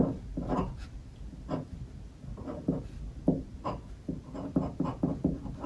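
Glass dip pen writing on paper: faint, short, irregular scratches and taps of the nib as lines and letters are drawn.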